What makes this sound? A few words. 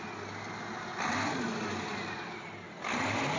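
diesel engine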